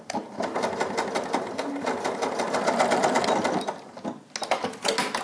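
Sewing machine stitching at a fast, steady rate for about four seconds, then a few short bursts of stitches near the end. The box pleat in the back piece is being stitched in place.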